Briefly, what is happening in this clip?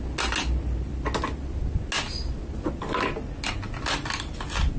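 Hard plastic toy food skewers and a plastic tray clicking and clattering as they are picked off a toy barbecue grill and set down. Irregular light clicks and taps, some in quick runs of several.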